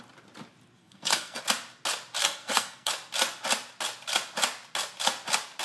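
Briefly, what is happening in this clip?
Nerf N-Strike Elite Rampage pump-action blaster worked rapidly.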